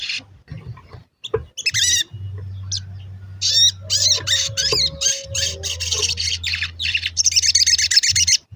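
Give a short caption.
Olive-backed sunbird singing.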